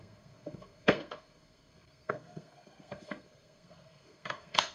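Wooden strips knocking and clacking against a wooden 45° corner jig as they are set into place by hand: a handful of light, sharp knocks, the loudest about a second in and near the end.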